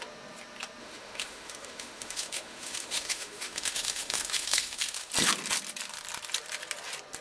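Foil wrapper of a 2011 Panini Certified Football card pack crinkling and tearing as it is opened by hand: a run of small crackles, with a louder crackle a little past the middle.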